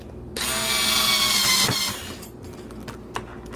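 Cordless drill-driver running for about a second and a half, driving a screw into a leather saddle's hardware, with a sharp click near the end of the run. A few faint clicks follow.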